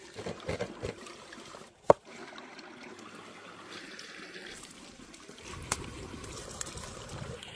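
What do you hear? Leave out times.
A stream trickling steadily under outdoor cooking handling sounds.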